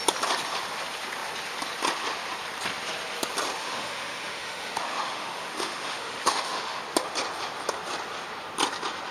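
Tennis balls struck by rackets and bouncing on the court during rallies: a string of sharp pops, roughly one every second, some louder and closer than others.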